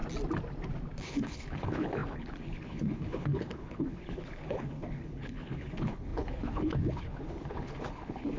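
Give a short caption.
Water slapping and splashing against a fishing boat's hull in irregular knocks.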